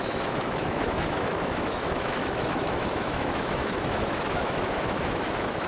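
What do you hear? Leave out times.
Motorboat running at speed: a steady, loud rush of wind on the microphone with engine and water noise blended in, no breaks or changes.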